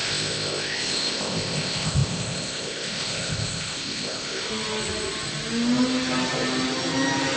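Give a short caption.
Small electric motor and propeller of an indoor foam RC model plane running with a steady thin high whine, its pitch shifting as it flies, echoing in a large sports hall. Voices murmur in the background.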